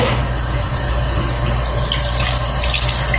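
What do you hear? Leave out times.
Bathroom faucet running steadily into a sink, the water splashing as a makeup brush is rinsed against a palm under the stream.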